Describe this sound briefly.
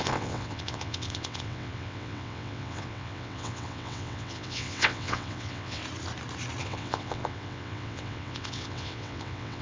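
Hands handling the packaging of a boxed disc set.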